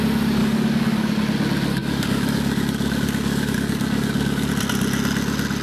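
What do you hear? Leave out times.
Modified tractor's engine idling steadily.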